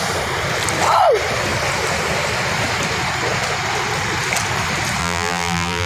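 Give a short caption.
Muddy floodwater rushing steadily.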